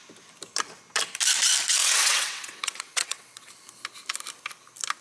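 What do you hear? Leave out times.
Hand ratchet clicking in quick runs as a socket on an extension bar tightens the ECU mounting bolts.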